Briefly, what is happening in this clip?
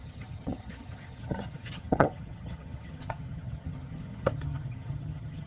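Scattered clicks, taps and knocks of hand tools working small metal engine parts of a motorcycle.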